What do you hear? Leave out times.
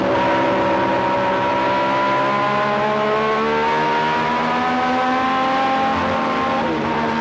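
Matra V12 Formula 1 engine at full throttle, heard onboard the Ligier.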